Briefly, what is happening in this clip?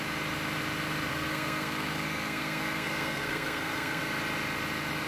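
Car engine held at about 2500 rpm, running steadily.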